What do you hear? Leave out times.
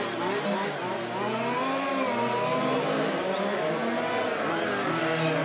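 Several 1:5-scale RC racing cars' small two-stroke petrol engines racing together, each revving up and down through the corners so their whining pitches rise, fall and overlap.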